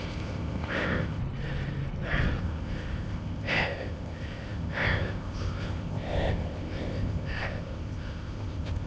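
Wind rushing over the microphone and tyre rumble from a road bike riding along a paved bike lane, with a short puff of sound about every second and a half.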